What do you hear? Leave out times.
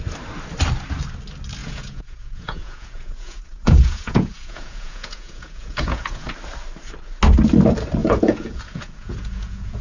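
Loose rocks being picked up and tossed aside by hand, knocking against stone about a dozen times at irregular intervals, with gravel scraping and crunching in between.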